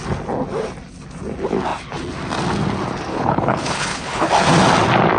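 Soapy sponge squeezed in thick dish-soap foam by a gloved hand: wet squelching and crackling of suds, growing louder from about three and a half seconds in to a loud squish near the end.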